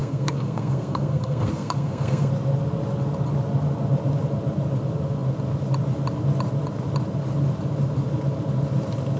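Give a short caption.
Steady low drone of a car's engine and tyres, heard from inside the cabin while driving slowly.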